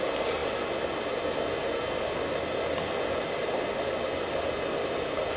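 Steady, faint hissing fizz of an HHO water electrolyzer giving off a stream of fine gas bubbles.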